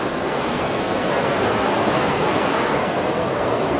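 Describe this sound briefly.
Surf washing onto a sandy beach.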